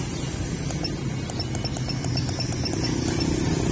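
Steady low rumble of nearby vehicle traffic. In the middle, a rapid run of light, evenly spaced ticks lasts about two seconds.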